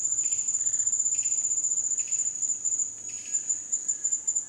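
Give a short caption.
Night-time forest insects.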